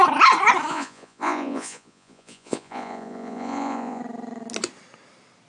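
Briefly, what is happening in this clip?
Brussels Griffon, a small dog, giving short sharp barks at intervals.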